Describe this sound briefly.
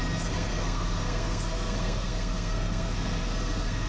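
Helicopter cabin noise in steady flight: a loud, even rotor drone with a steady high whine from the engine over it.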